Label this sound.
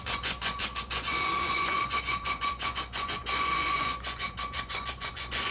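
breathing trainer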